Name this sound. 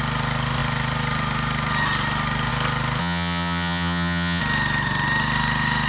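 tiller engine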